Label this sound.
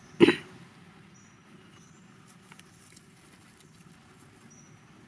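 cough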